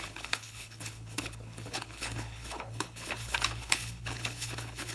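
Brown kraft packing paper and printed cards rustling and crinkling as a hand moves them inside a cardboard box, in quick scattered crackles over a low steady hum.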